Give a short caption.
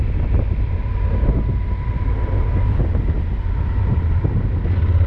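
Yamaha XT1200Z Super Ténéré's parallel-twin engine running under way, with wind rushing over the microphone. The engine note rises and falls a few times as the throttle changes through the bends.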